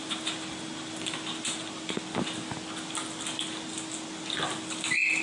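A dog eating from a bowl on the floor: faint scattered clicks and chewing sounds. About five seconds in, a parrot, a Senegal parrot, gives one short, louder high-pitched call.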